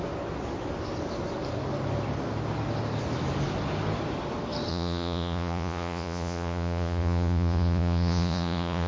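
Outdoor birdsong ambience over a steady hiss, with short falling chirps about halfway through and again near the end, and a low rumble that swells about seven seconds in.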